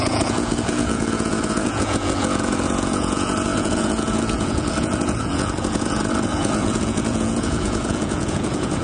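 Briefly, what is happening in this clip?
Husqvarna dirt bike engine pulling along a trail, its pitch rising and falling with the throttle.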